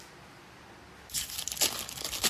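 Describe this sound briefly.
Plastic snack-chip bags crinkling as they are handled and opened.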